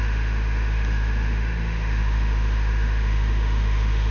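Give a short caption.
A diesel tractor engine idling steadily alongside a running hydraulic excavator.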